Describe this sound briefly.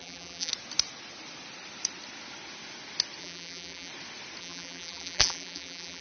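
Dry sticks snapping by hand: about ten sharp, separate cracks at uneven intervals.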